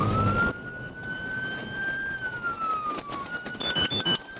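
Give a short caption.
Police car siren wailing, its pitch slowly rising and falling over and over.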